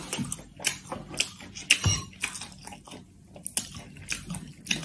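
Eating sounds: chewing, with scattered small irregular clicks, and a knife and fork cutting seared beef on a plate.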